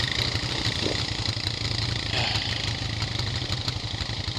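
ATV engines idling with a steady low rumble.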